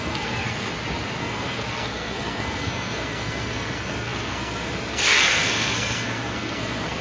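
Semi-truck's diesel engine idling steadily, heard from inside the cab, with a burst of compressed-air hiss from the air brakes lasting about a second, a little past the middle.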